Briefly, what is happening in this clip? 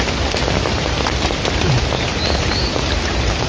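Steady rain falling on a tarp shelter: an even hiss with scattered sharp ticks of drops throughout.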